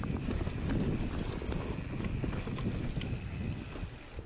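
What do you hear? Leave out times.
Wind buffeting the microphone over the rumble of a mountain bike's tyres rolling fast down dirt singletrack, with scattered clicks and rattles from the bike over rough ground.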